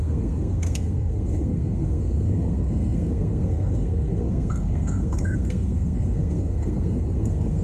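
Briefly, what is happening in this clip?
Airliner cabin noise on approach: a steady rumble of engines and rushing air.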